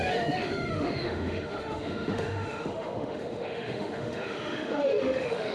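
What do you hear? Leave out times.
Many overlapping voices of a roller derby crowd and skaters calling out, over the continuous rumble of roller skate wheels on a wooden rink floor.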